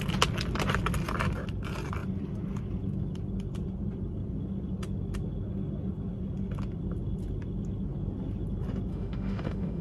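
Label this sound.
plastic wrapper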